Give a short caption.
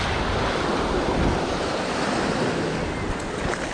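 Ocean surf washing onto a sandy beach, with wind buffeting the microphone in a steady rumble.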